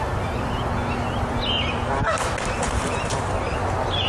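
Birds calling with short, wavering calls over a steady background, and a few sharp clacks a little over two seconds in that are the loudest sounds.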